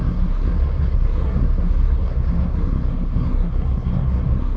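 Semi truck's diesel engine idling, a steady low rumble heard from inside the cab.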